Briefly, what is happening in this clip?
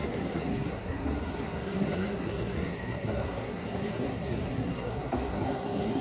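KiHa 85 series diesel limited-express train passing close by at speed, its engines and wheels on the rails making a loud rush of noise.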